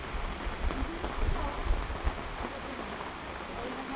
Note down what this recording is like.
The onset of heavy rain in a fine restaurant's park space. Human voices & the rain's percussion in duett.